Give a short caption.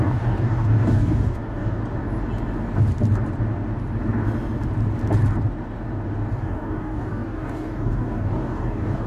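Steady road noise of a car travelling at highway speed: a low tyre and engine drone.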